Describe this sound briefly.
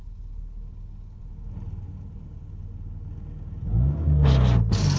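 Diesel engine of a Kubota DC60 combine harvester running steadily.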